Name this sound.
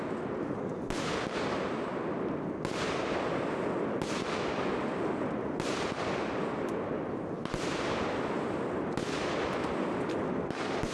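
firework battery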